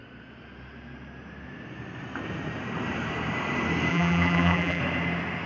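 STCP 2100-series city bus driving past: its engine and tyre noise grow as it approaches, peak as it passes about three and a half seconds in, then fade as it pulls away. A high whine sounds over the engine hum and is loudest as the bus goes by.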